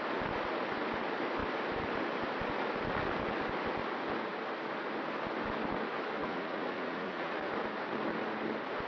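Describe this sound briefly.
Rushing airflow over the onboard camera's microphone of a Skua FPV flying wing in fast flight.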